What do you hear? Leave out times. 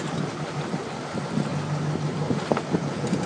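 Sportfishing boat's engine running with a steady low hum, under a constant rush of wind and water noise.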